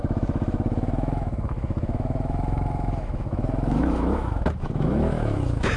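Dirt bike engine running at a slow, steady pulse, then revving up and down as the clutch is snapped to lift the front wheel over a concrete pipe. A sharp knock sounds a little before the five-second mark as the bike hits the pipe.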